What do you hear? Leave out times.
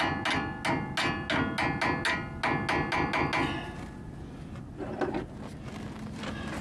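Hammer blows driving out the caliper retaining pin of a 1977 Ford F250 front disc brake.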